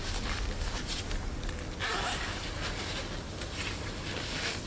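Side zip of a new, tight-fitting faux-leather thigh-high boot being worked up the leg by hand in short scraping pulls, with the stiff boot material rustling and creaking. The loudest scrape comes about two seconds in.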